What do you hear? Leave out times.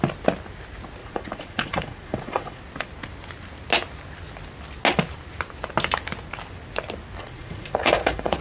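A gloved hand squeezing and crumbling dried, chalky powder shapes into crumbs: irregular dry crunches and crackles.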